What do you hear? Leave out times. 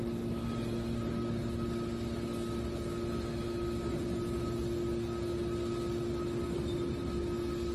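Hydraulic power unit of a scrap metal baler, its electric motor and pump running with a steady hum and whine while the cylinders fold the press lid. A few short high blips come early on.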